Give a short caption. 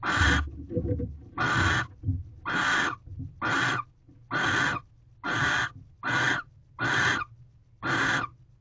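Barn owl hissing.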